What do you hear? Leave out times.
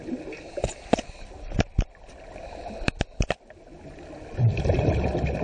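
Scuba diver breathing through a regulator underwater.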